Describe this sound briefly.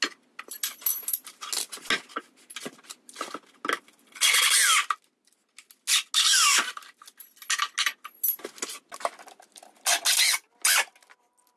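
Choppy work sounds from a wooden riser frame being built: several short bursts of a power drill driving screws into lumber, between knocks and rubbing of boards being handled.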